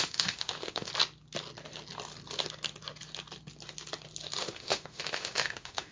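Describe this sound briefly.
Plastic wrapper of a Nature Valley peanut butter wafer bar being torn open and crinkled by hand: a run of irregular crackles and rustles.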